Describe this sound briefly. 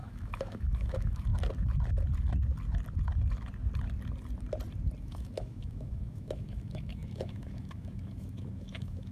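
A Boxer-mix dog chewing a raw salmon head: irregular wet crunches and sharp cracks as it bites through, with heavier low thumping at times.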